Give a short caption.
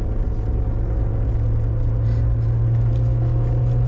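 Motor vehicle engine running steadily with a low rumble.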